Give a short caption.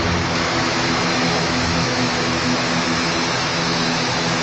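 ATR 72-500 turboprop airliner taxiing, its two Pratt & Whitney PW127 engines running loud with a steady propeller hum under a turbine whine.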